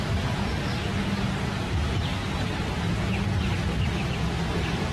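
Outdoor background: a steady low rumble, with a few faint high chirps, like birds, around the middle.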